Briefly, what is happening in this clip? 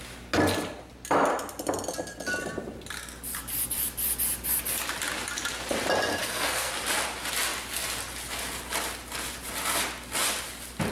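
Aerosol spray-paint can hissing in repeated bursts, broken by a few sharp knocks and clatters, with sheets of newspaper rustling.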